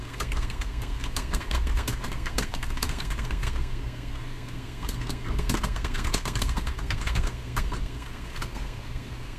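Typing on a computer keyboard in quick runs of keystrokes, with a brief pause about halfway through, over a low steady hum.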